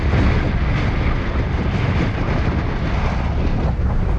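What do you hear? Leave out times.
Steady low rumble of a car driving, with wind noise on the microphone.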